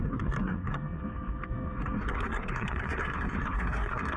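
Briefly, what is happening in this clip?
A car heard from inside: a low, quiet rumble while it waits at a light.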